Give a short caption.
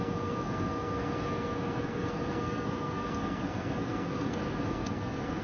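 Airbus A320 cabin noise over the wing on final approach: steady jet-engine and airflow noise with two steady whining tones.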